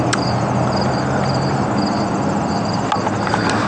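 Crickets chirping faintly in an even rhythm, about two chirps a second. A sharp click comes about three seconds in as the camera is handled.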